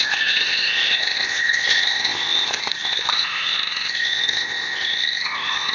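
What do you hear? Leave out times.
Night-time spring frog chorus: a long, steady trill from American toads.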